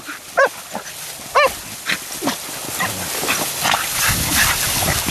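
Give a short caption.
A pack of beagles giving tongue on a rabbit's trail.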